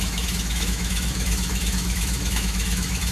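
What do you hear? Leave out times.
Austin-Healey 3000 BT7's straight-six engine idling steadily and very slowly, at about 400 rpm, soon after its first start in years. An idle this low is taken by the mechanic as a sign of a healthy engine with its carburetion and timing right.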